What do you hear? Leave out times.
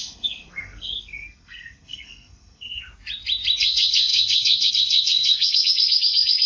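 Domestic canaries singing: long songs made of rapid trills, each trill held on one pitch before jumping to another.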